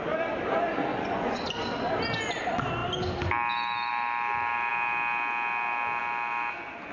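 Gym scoreboard buzzer sounding one steady, even blare for about three seconds, starting about three and a half seconds in: the horn marking the end of the half, with the clock at 0.0. Crowd noise from the stands runs underneath and before it.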